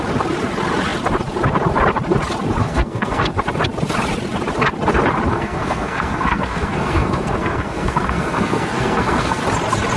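Wind rushing over the microphone of a moving two-wheeler: a steady, noisy rumble, with a few harder gusts in the first half.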